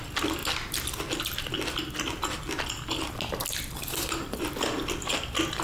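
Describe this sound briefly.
Juicy blood orange wedges being bitten, sucked and chewed close to the microphone. The sound is made up of many small wet clicks and crackles, with no pause.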